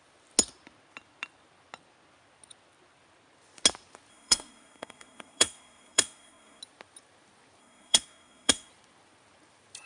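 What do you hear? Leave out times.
Hammer blows on a hand punch driven into a red-hot steel bar to punch the holes of a nail header.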